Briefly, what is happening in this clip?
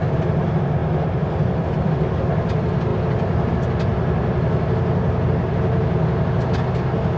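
Steady drone of engine and road noise from a vehicle under way, holding an even pace throughout.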